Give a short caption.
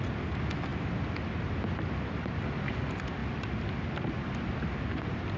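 Steady rain falling on river water: a constant hiss with many small, sharp drop ticks scattered through it.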